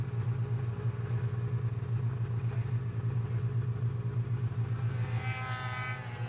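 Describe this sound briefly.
Snowmobile engines: one runs with a steady low drone while another revs up and down briefly.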